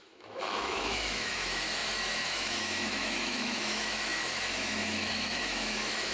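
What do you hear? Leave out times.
Rupes dual-action polisher with a foam pad running on car paint, a steady motor hum with the pad rubbing.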